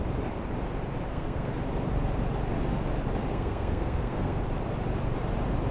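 Steady wind rush on the microphone of a motorcycle riding at highway speed, with the low drone of a Honda CB350RS single-cylinder engine underneath.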